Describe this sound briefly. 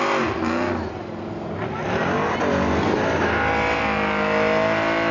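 Pickup truck engine revving hard while its rear tires spin in a smoky donut, the pitch wavering up and down.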